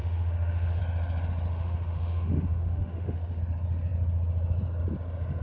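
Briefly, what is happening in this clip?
TasRail DQ-class diesel locomotive running as it approaches, a steady low engine drone.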